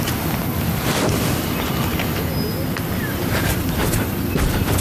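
A 52-degree wedge striking a golf ball on a full approach swing: one sharp click just after the start, then a few faint knocks later.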